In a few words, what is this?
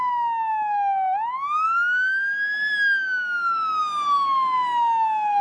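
siren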